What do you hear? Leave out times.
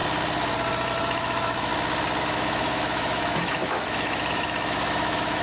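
Kubota L285 compact tractor's diesel engine running steadily while the tractor is driven.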